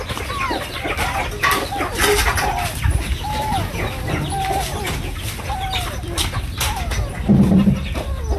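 Short, arched animal calls repeating every second or so, with one louder short sound about seven seconds in.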